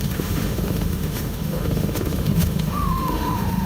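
A nursing cat purring steadily. About three seconds in, a cat gives one long meow that falls in pitch.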